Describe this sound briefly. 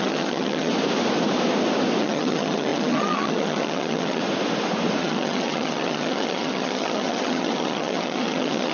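Surf breaking on a sandy beach: a steady wash of waves rolling in, with no gaps.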